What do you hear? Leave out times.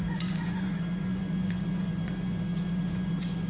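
A crispy fried whole chicken is torn apart by hand and chewed, giving scattered crackles and small clicks.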